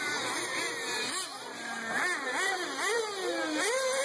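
Small nitro engines of 1/8-scale RC truggies racing around a dirt track, their high-pitched whine rising and falling again and again as they accelerate and brake.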